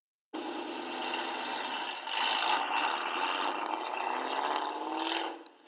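A 2013 Shelby GT500's supercharged 5.8-litre V8, breathing through American Racing long-tube headers, an off-road H-pipe and Ford Racing mufflers, accelerating hard away. The exhaust gets louder about two seconds in and rises in pitch as it pulls, then cuts off suddenly near the end.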